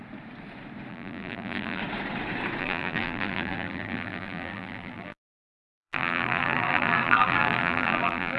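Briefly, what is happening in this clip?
Buses driving past on an unpaved gravel road, engine and tyre noise on the loose surface.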